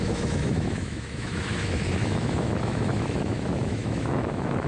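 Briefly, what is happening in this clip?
Wind buffeting the microphone of a camera carried by a moving skier, over the rushing scrape of skis sliding on packed snow.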